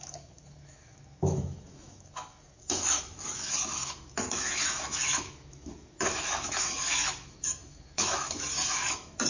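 A steel spoon stirring liquid prawn curry in a stainless-steel pan, scraping against the pan in about five bouts of roughly a second each, starting about two and a half seconds in. A single knock of the spoon on the pan comes about a second in.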